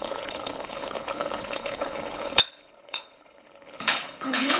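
A metal ladle stirring and scooping simmering broth in a metal pot, with light clinks and scrapes. The sound cuts off abruptly about two and a half seconds in, and stirring and clinking start again near the end.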